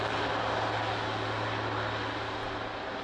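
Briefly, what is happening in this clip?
Airbus A400M's four turboprop engines and propellers running on the runway.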